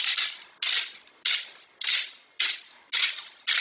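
Hand-twisted pepper mill grinding peppercorns: seven short grinding crunches, one about every 0.6 seconds, each twist of the mill making one.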